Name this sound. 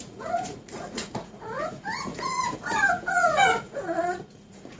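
puppy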